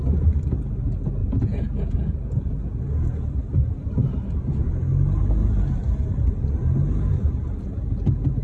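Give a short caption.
Four-wheel-drive vehicle driving on a muddy track, heard from inside the cab: a steady low engine and road rumble with frequent short knocks and rattles.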